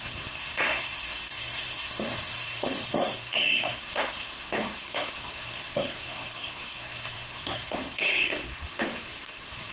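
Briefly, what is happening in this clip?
Julienned ginger frying in hot oil in a nonstick pan with a faint, steady sizzle as it toasts.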